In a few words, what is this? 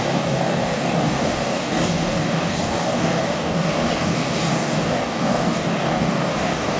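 boat engine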